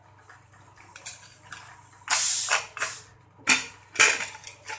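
A pressure cooker lid being twisted open and lifted off the pot. A few light clicks, then a brief harsh rasp about two seconds in, followed by two sharp metal clanks.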